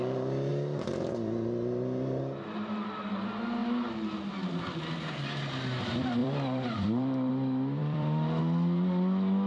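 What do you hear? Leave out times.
Several rally cars, among them a Mitsubishi Lancer Evolution, a Škoda Fabia R5 and an Opel Adam, driven hard one after another on a wet road, their engines revving up and dropping back again and again through gear changes. Stretches of loud hiss from the tyres throwing up spray run alongside the engines.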